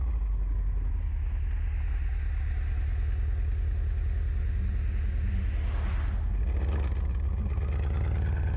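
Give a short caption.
Tuned Mercedes-Benz E63 AMG twin-turbo V8 exhaust heard at the tailpipes.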